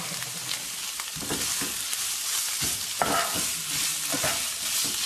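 Sliced onions and green curry paste sizzling in oil in a non-stick frying pan, with a plastic spoon scraping and stirring them through the pan in repeated strokes.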